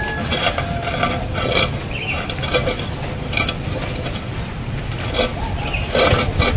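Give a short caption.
A metal pot with a wire handle being set down and shifted on a stand of bricks: scattered light clanks, taps and scrapes at irregular intervals.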